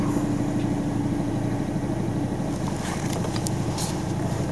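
Steady low running hum of a Peugeot car heard from inside the cabin, with a faint steady tone in it. A few light clicks come near the end.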